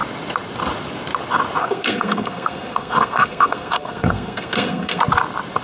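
Irregular light clicks and knocks from a hand working a wooden pantry cabinet door and its simple latch.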